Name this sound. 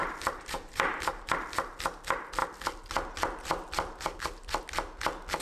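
knife chopping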